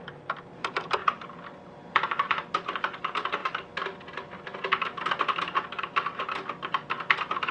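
Fast typing on a computer keyboard: rapid key clicks in quick runs, with a short pause about a second in. The typing then carries on and cuts off abruptly at the end.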